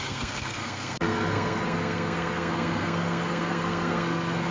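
Philips countertop blender running at full speed, grinding soaked mung beans and water into a smooth purée. About a second in the sound changes suddenly to a steadier, even motor hum with a clear pitch, the blade now spinning through a smooth liquid.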